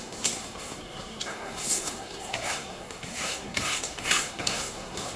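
Fingers scraping and wiping across a plate to gather the last of the food, in a series of short, irregular scrapes and light clicks.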